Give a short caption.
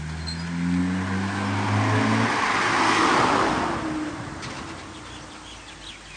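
A car drives up and passes close by.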